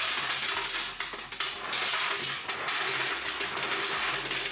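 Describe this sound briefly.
Harsh, loud scraping hiss of a power tool working on metal.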